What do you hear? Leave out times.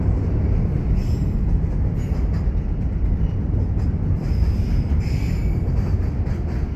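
Container freight wagons rolling past.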